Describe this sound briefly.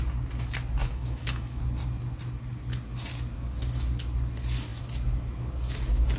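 Hens pecking at and tearing fresh leaves: irregular, quick clicks and snips of beaks on foliage, with a few louder tears.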